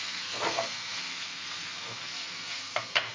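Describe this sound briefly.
Thin-sliced pork sizzling in a hot nonstick frying pan with soy-sauce tare just added.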